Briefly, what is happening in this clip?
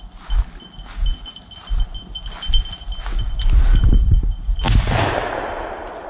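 Footsteps through dry leaves and brush.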